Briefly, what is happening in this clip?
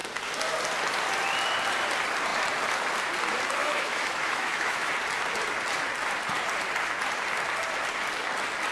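Audience applauding, breaking out suddenly and holding steady.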